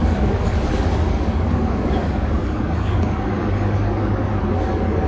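Scania K230UB city bus under way, heard from inside the cabin by the front door: a steady low diesel engine drone mixed with road and tyre noise.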